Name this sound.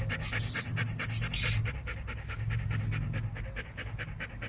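dog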